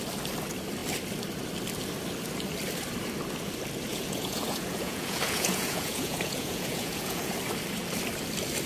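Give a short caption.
Steady rush of water pouring through a sluice gate or weir, with a few brief splashes.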